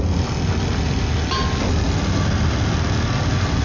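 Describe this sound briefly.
Metal knocks and clanks as an iron gas-burner stand is set on a steel counter and handled.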